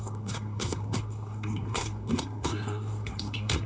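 Tarot cards being shuffled and handled: a scatter of light, quick card clicks and snaps, over a steady low hum.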